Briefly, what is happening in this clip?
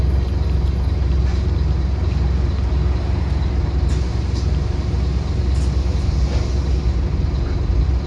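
Scania N230UD OmniCity double-decker bus under way, heard from the upper deck: the five-cylinder diesel's low drone with road and body noise.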